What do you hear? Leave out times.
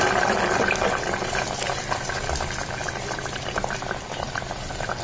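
Pumpkin curry bubbling in an open pressure cooker pot: a steady crackle of small bubbles popping at the surface, easing off gradually.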